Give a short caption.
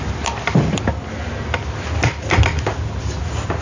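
A large beadboard wainscoting panel being picked up and handled.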